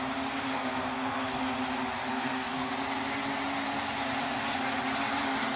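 Home-built quadcopter's four electric motors and propellers running as it hovers low, a steady hum with a pitched drone that grows a little louder near the end.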